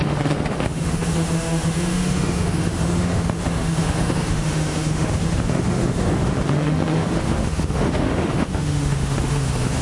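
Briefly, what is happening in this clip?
Multirotor drone's motors and propellers humming steadily, heard from its on-board camera.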